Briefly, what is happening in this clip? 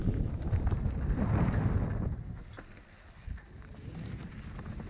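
Mountain bike riding down a dirt forest trail, heard from a camera mounted on the bike: wind rushing over the microphone with tyre noise and scattered knocks and rattles from bumps. The noise rises and falls over the run.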